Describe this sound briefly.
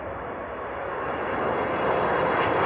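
Jet airliners on final approach passing low overhead, one after another.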